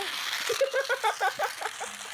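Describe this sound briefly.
Toy slot-car racing set running: small electric motors whirring and the cars rattling along the plastic track, with scattered small clicks.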